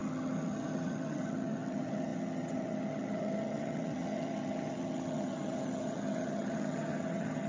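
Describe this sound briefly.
Boat's outboard motor running at a steady cruising speed, its even engine note over the rush of water and wind.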